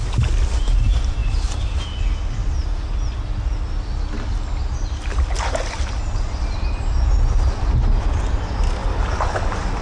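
Outdoor ambience: a steady low rumble of wind on the microphone, with a few faint, short bird chirps now and then.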